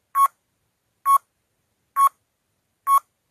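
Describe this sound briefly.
Quiz countdown timer beeping.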